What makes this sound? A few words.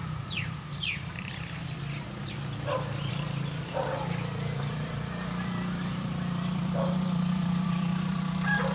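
rooster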